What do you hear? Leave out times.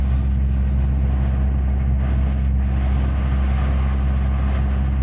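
Semi-trailer truck's diesel engine droning steadily, heard inside the cab while driving on a wet road in the rain.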